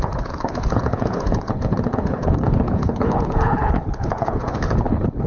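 Paintball markers firing in rapid strings, many shots a second, with shouts from players over the top.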